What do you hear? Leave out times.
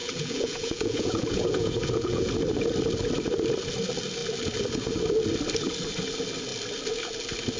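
Muffled underwater rumble and bubbling from scuba divers' breathing, picked up through a camera underwater.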